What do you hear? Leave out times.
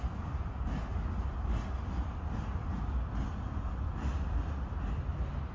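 Freight train cars rolling across a bridge.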